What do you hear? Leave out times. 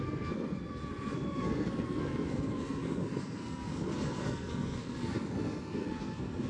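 Boeing 757-200's jet engines running as it taxis.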